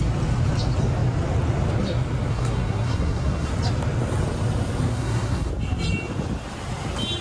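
Street traffic noise dominated by the steady low rumble of a nearby motor vehicle's engine, which eases off about five and a half to six and a half seconds in.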